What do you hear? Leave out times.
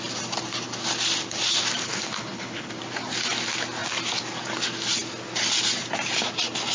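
Paper rustling and sliding in many short, irregular scrapes as the pages and paper inserts of a handmade junk journal are handled and turned.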